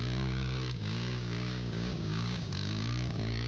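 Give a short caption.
Quad bike (ATV) engine revving up and down over and over as it spins donuts on a dirt track.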